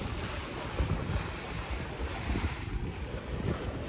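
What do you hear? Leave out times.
Small waves washing in over a shallow rocky reef and against a stone seawall, the surf rising and falling in repeated surges, with wind buffeting the microphone.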